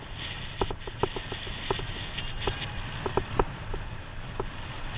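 A cyclocross bike riding over bumpy grass, its frame and chain rattling in short, irregular clanks, over a steady low rumble of tyres and wind.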